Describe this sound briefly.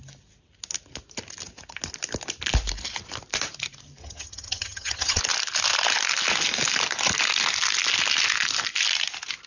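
Printed candy wrapper being torn and peeled off a ball-shaped lollipop toy shell, crinkling in bursts. A few light clicks come first.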